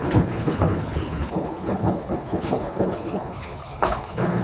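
Close, rustling and crackling handling noise of food and its paper wrapping, over a low rumble. There is a sharper crackle about three and a half seconds in, after which a steady low hum comes in.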